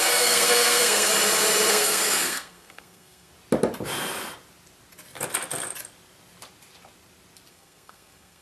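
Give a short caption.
Ryobi cordless drill running into a pine support block, in two long runs.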